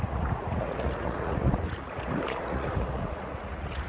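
Choppy seawater sloshing and slapping against an action camera held at the surface, a low, uneven rush with wind on the microphone.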